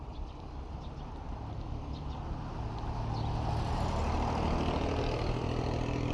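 Passenger jeepney's engine growing louder as it overtakes close alongside the bicycle, loudest in the second half.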